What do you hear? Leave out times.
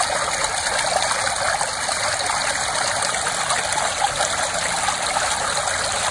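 Small shallow stream of water flowing steadily along a narrow dirt channel, splashing over small ripples and stones.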